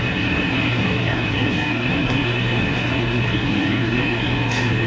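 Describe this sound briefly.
Steady machine hum of automatic kadhai pans running, their geared electric motors turning the stirrer arms, with a few faint higher tones over it.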